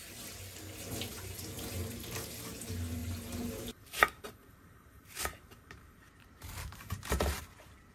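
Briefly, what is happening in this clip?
Plastic cling film crinkling and tearing as it is peeled off a tray of fish, in many small crackles.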